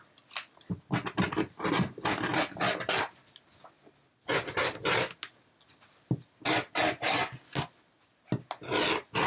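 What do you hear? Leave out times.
A rotary cutter is drawn through a knit baby garment along an acrylic ruler on a cutting mat, in groups of short rasping strokes.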